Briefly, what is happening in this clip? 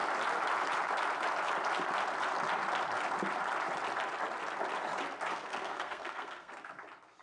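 Congregation applauding, many hands clapping steadily.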